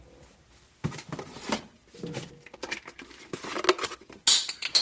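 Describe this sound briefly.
Juice carton being taken out of a refrigerator: scattered knocks, rattles and handling sounds.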